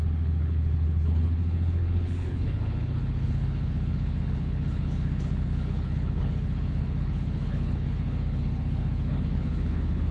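Cabin running sound of a KiHa 40 diesel railcar under way. The diesel engine's steady low drone eases off and drops in level about two and a half seconds in, while the wheel and rail noise of the moving car carries on underneath.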